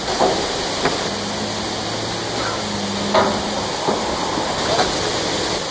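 Homemade plywood boat being slid across a floating dock's decking, giving several sharp wooden knocks and bumps, the loudest about halfway through.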